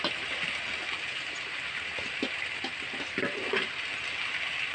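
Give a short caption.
Steady frying sizzle from a kadhai of oil and spice paste as raw jackfruit pieces are ladled in, with a few sharp clinks of a metal ladle against a steel bowl.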